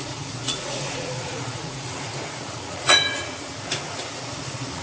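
A metal slotted spoon clinks against steel cookware while palm pithas deep-fry in oil. One sharp, ringing clink comes about three seconds in, with lighter taps near the start and about a second later, over a steady low hum.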